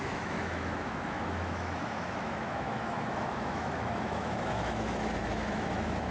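Street traffic: a motor vehicle's engine and tyres, getting louder about halfway through as it passes close by.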